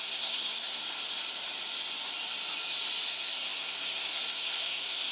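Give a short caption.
Tipper truck running with a loud, steady hissing rush as its body tips up to dump gravel.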